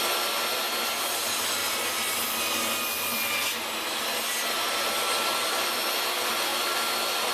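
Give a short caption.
Table saw running and cutting wood, a steady loud whirring noise with a few brief dips.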